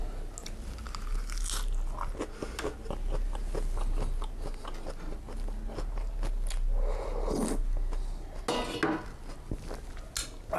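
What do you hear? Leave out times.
Close-up eating by hand: chewing and biting, with soft mouth clicks and smacks, on buckwheat dhido and pork-trotter curry.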